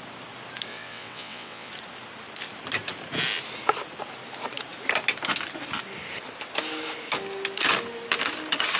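Scattered clicks and knocks with brief rustles, busier in the second half: handling and movement noise.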